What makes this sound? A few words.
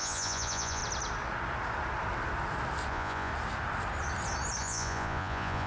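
bird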